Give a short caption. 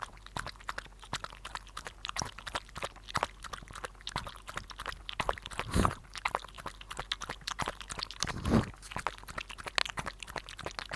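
Shih Tzu rapidly lapping broth from a stainless steel bowl, a quick run of wet tongue clicks and slurps close to the microphone, with a few dull knocks as the bowl is bumped.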